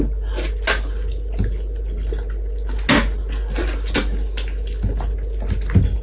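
Hand-eating sounds of sticky starch fufu: a few short, sharp wet smacks and clicks from the lips and the dough, with soft chewing between them. The loudest smack comes about two and a half seconds in.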